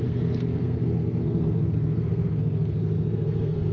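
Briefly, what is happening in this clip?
Ford Falcon GT's 5.4-litre DOHC V8 being driven under light load.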